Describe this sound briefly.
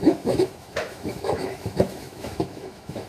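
A butter knife scraping and sawing through a cardboard box and its tape in quick, irregular strokes.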